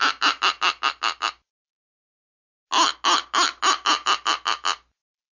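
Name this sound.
duck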